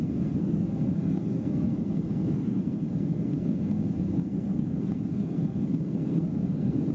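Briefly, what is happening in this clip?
Steady cabin noise inside a Boeing 737-800 during the climb after takeoff: the drone of its CFM56 turbofans and the rush of air past the fuselage, even and unbroken.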